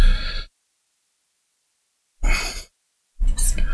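A man's sigh at the very start, then dead silence, with another short breath about two and a half seconds in and more breathing starting near the end.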